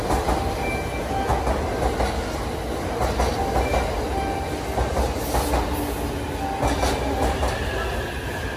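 JR East E657 series limited-express electric train rolling slowly past the platform, wheels clattering over the rail joints over a steady low rumble.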